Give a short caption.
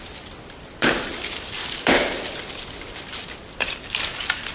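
Footsteps crunching and squeaking in deep, frozen snow.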